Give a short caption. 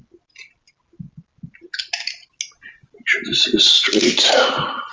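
Small metal tools and rifle parts being handled while the barrel retention screws are torqued.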